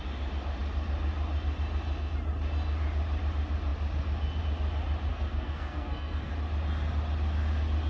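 Two Indian Railways diesel locomotives working in multiple, their engines running with a deep, throbbing rumble as they haul a train away from the station.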